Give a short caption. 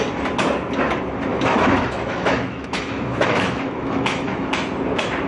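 Rocker-arm spot welder clacking over and over as its copper electrodes close on stainless steel sheet, welding brackets onto the stove body.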